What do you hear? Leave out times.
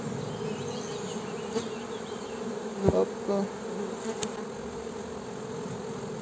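Steady buzzing of a honeybee colony (Buckfast bees) in an opened hive.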